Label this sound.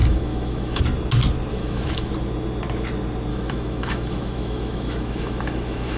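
computer keyboard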